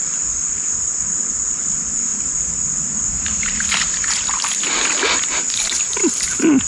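Steady high-pitched drone of insects, with scattered clicks and splashes from about halfway as a small fish is fought and reeled in on a light spinning rod. Near the end come a couple of short, louder low sounds.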